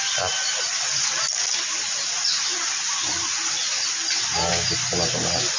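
Two sharp clicks close together about one and a half seconds in, over a steady hiss. A faint high chirp repeats quickly and evenly from about the middle, and a voice murmurs briefly near the end.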